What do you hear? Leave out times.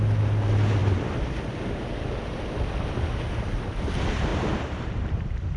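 Boat's outboard motor running, with wind buffeting the microphone and waves washing.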